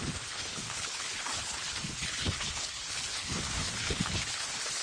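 Pool water jets spraying steadily, the water pattering onto the deck and the pool surface, with a few low splashes as a dog plays in the stream of water.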